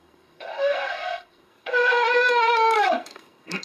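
Two high-pitched cries: a short one about half a second in, then a longer held one that falls in pitch as it ends.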